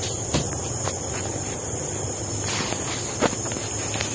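Crickets chirring steadily in a high, unbroken night chorus, with a few scattered light knocks and scrapes from hands working in a concrete pit.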